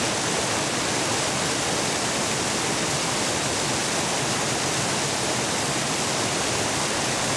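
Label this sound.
river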